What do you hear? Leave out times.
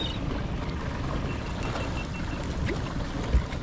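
Wind and water noise on a small boat at sea.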